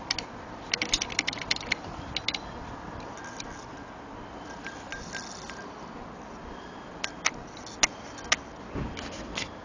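Singer 66K hand-crank sewing machine's metal parts clicking as the mechanism is worked by hand. A quick run of clicks comes about a second in, and a few spaced clicks follow near the end.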